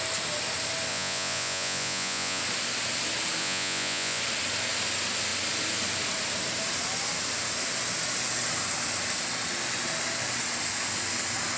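Steady high hiss of water spraying as a fine mist from a nozzle on a garden hose, with the automatic irrigation valve held open.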